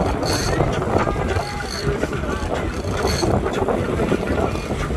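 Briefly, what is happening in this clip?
Sportfishing boat's engine running under a steady wash of wind on the microphone and sea noise.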